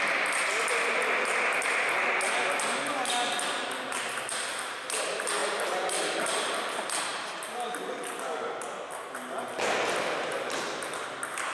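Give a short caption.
Table tennis ball struck back and forth with rubber-faced paddles and bouncing on the table during a doubles rally, a quick run of sharp clicks, with voices in the background.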